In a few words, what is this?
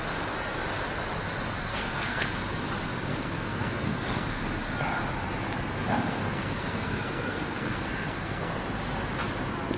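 road traffic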